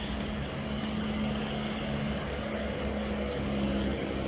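Road traffic on a busy city street: vehicle engines running with a low, steady hum and a wash of traffic noise.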